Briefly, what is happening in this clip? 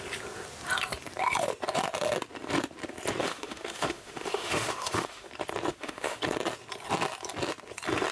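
Frozen pomegranate ice being bitten and chewed: clear ice with pomegranate seeds frozen into it, crunched in rapid, repeated bites.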